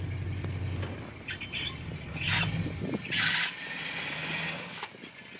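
Chevy K10 pickup's engine with aftermarket exhaust running at low revs as the truck edges forward in snow. There are a few short rushing bursts in the middle, and the engine note drops away after about three and a half seconds.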